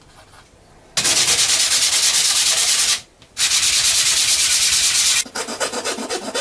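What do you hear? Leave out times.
Small wooden-handled file rasping in the slot of a thin wooden part, in bursts of short strokes.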